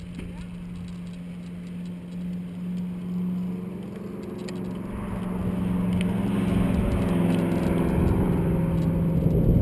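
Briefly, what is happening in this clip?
Wind rushing over the microphone of a camera on a bicycle coasting downhill.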